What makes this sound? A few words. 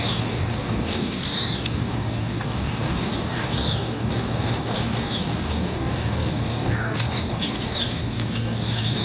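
birds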